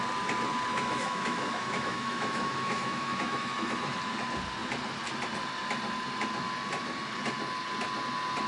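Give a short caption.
Working wooden model of a water-powered sawmill running: a steady, fast rattling clatter of its wooden mechanism with a constant whine over it.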